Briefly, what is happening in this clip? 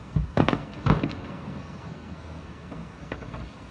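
Aerial firework shells bursting.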